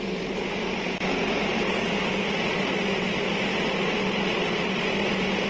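Steady shipboard machinery hum: a constant low drone with an even hiss over it, getting slightly louder about half a second in.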